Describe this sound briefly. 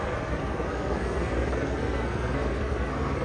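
Firefighting helicopter flying nearby.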